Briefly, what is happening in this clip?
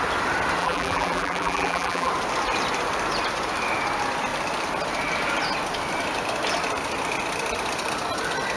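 Small live-steam model tram with a double-acting steam engine running on garden-railway track: a steady hiss with no pauses, with birds chirping faintly now and then.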